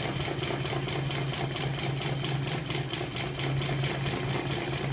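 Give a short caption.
Homemade magnet-motor rig running steadily: steel rotor drums spinning on their shaft alongside a small electric motor, giving a steady hum with a fast, even ticking.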